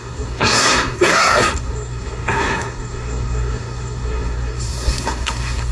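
A man's breathy gasp and then a drawn-out, wavering wordless exclamation of amazement, about half a second in. After it, a low steady hum with a few faint clicks.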